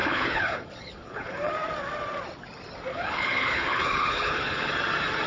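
Electric motors and geartrains of Traxxas TRX6 RC scale trucks whining, rising and falling in pitch as the throttle is worked, over splashing water while they drive through a stream. The whine drops away briefly twice, about half a second in and about two and a half seconds in.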